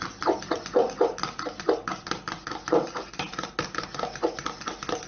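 Small spatula stirring a thick green cream fast in a metal bowl: quick, irregular scrapes and clicks against the metal, several a second, as the mixture is whipped into an emulsion.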